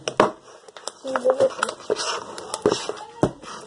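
Hands handling things on a tabletop close to the microphone: a few sharp knocks, the loudest less than half a second in, and some rustling a couple of seconds in, with a brief murmur of a child's voice in between.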